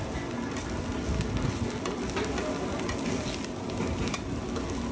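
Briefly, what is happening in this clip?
Egg and oysters sizzling in oil on a wide flat pan as oyster omelette fries, with a metal spatula scraping and clicking against the pan now and then.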